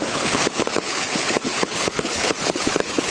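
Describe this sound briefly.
Fireworks display going off.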